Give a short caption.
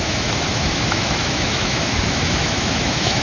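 Steady rush of a forest stream running over rocks, growing gradually louder.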